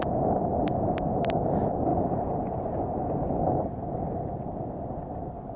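Wind rushing on the microphone together with mountain bike tyres rolling over a dirt trail, with a few sharp clicks about half a second to one and a half seconds in. The rush eases a little about three and a half seconds in as the bike slows.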